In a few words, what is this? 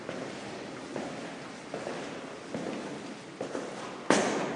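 footsteps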